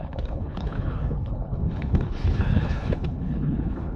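Wind rumbling on the microphone, a steady low noise with a few faint clicks.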